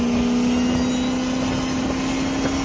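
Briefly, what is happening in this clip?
A car engine heard from inside a car's cabin, accelerating hard: its note holds steady.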